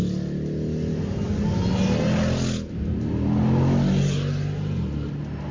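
Sports car engines running hard under acceleration, their pitch rising and falling. The sound breaks off abruptly about two and a half seconds in and picks up again.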